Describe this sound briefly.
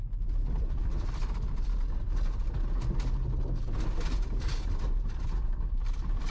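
Steady road and engine rumble heard from inside the cabin of a moving Nissan Y62 Patrol.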